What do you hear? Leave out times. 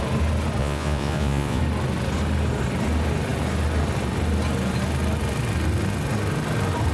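Steady low engine hum of road traffic, unchanging throughout, with a few faint clicks and background voices.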